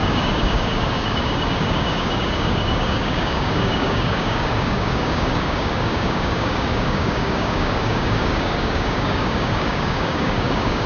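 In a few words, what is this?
stream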